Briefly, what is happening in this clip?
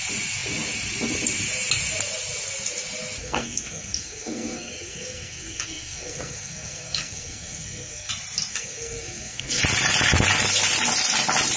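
Dried red chillies sizzling gently in hot oil in a karahi, with scattered small ticks.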